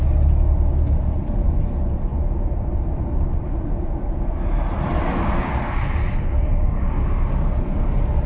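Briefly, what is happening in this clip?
Steady low engine and tyre rumble inside a moving vehicle on a paved road.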